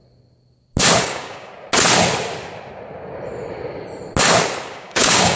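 Four shots from a semi-automatic Ruger Mini-14 rifle. Two come about a second apart, then a pause of more than two seconds, then two more close together. Each crack trails off in a fading echo.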